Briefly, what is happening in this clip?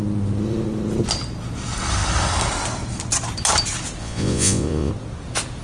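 A cat pawing at a cockroach on a wooden floor: a few sharp taps.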